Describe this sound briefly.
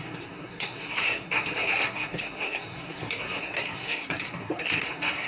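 Plain dry biscuits being snapped into large pieces by hand: a string of irregular, crisp snaps and crackles.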